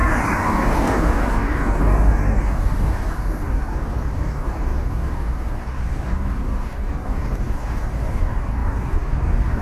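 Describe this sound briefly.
Road traffic.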